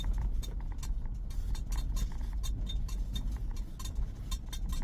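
A vehicle driving over a rough, bumpy dirt track, heard from inside the cab. There is a steady low rumble from the engine and the road, broken by frequent sharp clicks and rattles from the jolting body and loose items.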